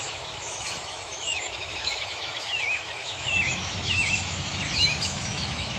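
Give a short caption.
A large flock of songbirds chirping and calling from bare treetops, many short overlapping chirps throughout.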